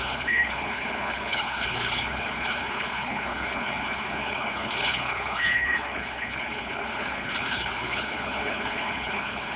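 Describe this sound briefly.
Diesel engine of a rail-mounted maintenance-of-way tie machine running steadily, with short high warning beeps at irregular intervals.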